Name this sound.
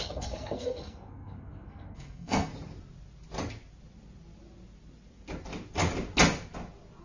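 door handle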